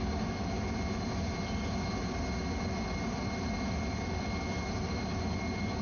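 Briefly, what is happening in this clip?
Cessna Citation Sovereign's twin Pratt & Whitney Canada PW306C turbofans running steadily at low power on the runway: a constant high whine over a low rumble, with no spool-up.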